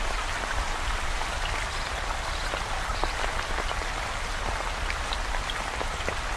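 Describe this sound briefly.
Steady rain falling: a dense, even hiss with scattered small drop ticks through it.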